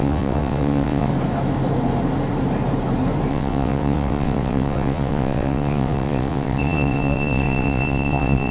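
Renault Magnum lorry's diesel engine idling steadily, heard from inside the cab. A thin, steady high-pitched tone joins in about six and a half seconds in.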